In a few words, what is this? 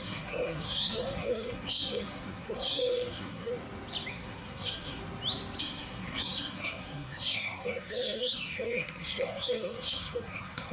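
bird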